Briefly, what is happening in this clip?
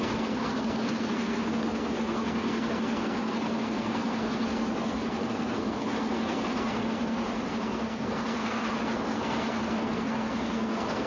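Bamboo train (norry) running along the rails: its small engine drones at a steady pitch over a continuous rumble of wheels on the track.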